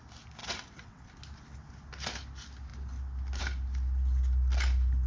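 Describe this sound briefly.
Small steel coil springs from a Powerglide high clutch drum's piston return spring pack clinking and clicking as they are handled and picked out by hand.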